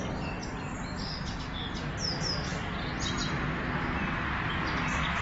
Strzeszyn district, Koszalinska Street - vintage car
Originally wanted to record muffled sounds of a radio playing in a parked car. You can hear a bit a the beginning of the recording. But the traffic was heavy and the person left the car anyway. Kept recording for a minutes. Mainly cars passing by, a few strollers. All of the sudden a vintage car appeared from a forest road - chugging engine and a weird horn. (sony d50)
Poznań-Jeżyce, Poland, 30 May 2018, 10:13